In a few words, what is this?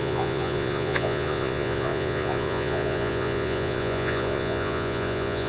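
aquarium pump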